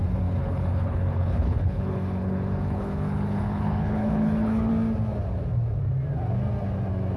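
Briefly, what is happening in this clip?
Caterham R400's four-cylinder engine driven hard on track, heard from the open cockpit: the engine note climbs through the revs and breaks off at gear changes again and again.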